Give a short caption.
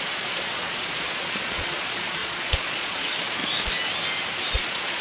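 Heavy rain falling steadily.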